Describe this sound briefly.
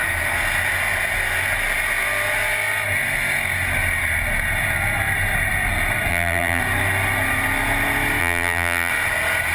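Race car engine running hard, heard from inside the caged cockpit.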